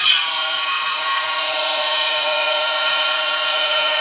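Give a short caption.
Bosch jigsaw cutting a curve through a thick wooden tabletop.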